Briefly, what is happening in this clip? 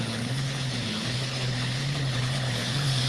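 Super Farm class pulling tractor's diesel engine running flat out under load as it drags a weight-transfer sled: a steady, loud engine note with a high hiss building over the run.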